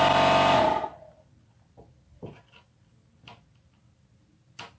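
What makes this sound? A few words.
motor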